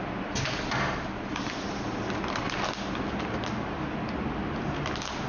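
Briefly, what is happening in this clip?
Crinkling and rustling of a metallised foil moisture-barrier bag as it is pulled out of a nozzle vacuum sealer, over a steady machine hum.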